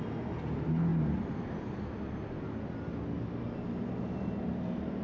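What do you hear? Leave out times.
Heavy city street traffic: car engines running and passing in a steady drone.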